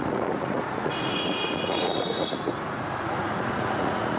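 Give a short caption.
Motorcycle ride through dense city traffic: the bike's engine and the surrounding cars and scooters make a steady traffic noise, the engine note rising and falling.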